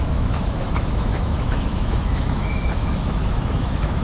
Adenauerweiher, Stadtwald Köln - evening ambience at pond
Stadtwald Köln, at pond Adenauerweiher, ambience /w joggers, a cricket, an aircraft and distant Autobahn traffic noise
(Sony PCM D50, Primo EM172)